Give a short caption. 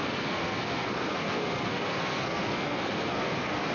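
Ocean surf, a steady, even rushing roar with no breaks or separate crashes.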